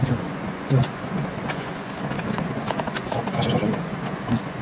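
Scattered clicks and light knocks of hands handling the plastic parts and a small circuit board's wire connector inside an opened projector.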